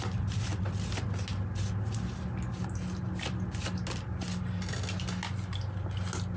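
A deck of tarot cards being shuffled by hand: a run of soft, light card clicks and slides, with two sharper clicks in the second half, over a faint steady low hum.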